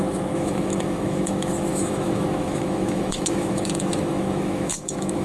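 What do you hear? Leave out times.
Small plastic LEGO bricks being handled and pressed together: scattered sharp clicks and clacks at irregular moments, over a steady low hum.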